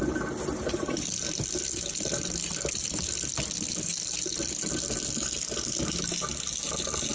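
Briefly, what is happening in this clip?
Kitchen pull-down faucet running into a stainless steel sink, splashing over a Moluccan cockatoo.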